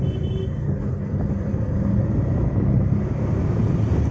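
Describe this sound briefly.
Strong storm wind buffeting a phone microphone in a heavy, steady rumble, with a car going by on the road.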